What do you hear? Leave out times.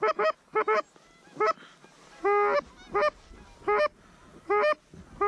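Canada goose honks and clucks in a long series of short calls.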